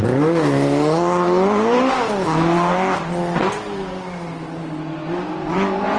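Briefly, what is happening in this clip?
Talbot Avenger rally car's engine revving hard, its pitch climbing and dropping again and again through gear changes and lifts, with some tyre squeal.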